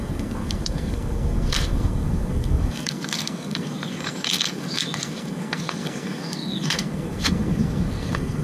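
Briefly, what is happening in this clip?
Dungeness crab shells cracking and snapping as gloved hands pull the crabs apart in a plastic bag: several separate sharp cracks among softer crackles of shell and bag, over a low wind rumble on the microphone.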